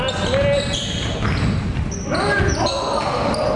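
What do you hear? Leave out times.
Basketball bouncing repeatedly on a hardwood gym floor during live play, with players' voices calling out and the sound echoing in the large gym.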